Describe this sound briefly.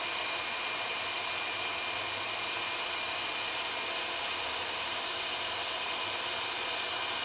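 Electric stand mixer running steadily at speed, its wire whisk beating egg whites in the bowl, with a steady motor whine. It comes on abruptly.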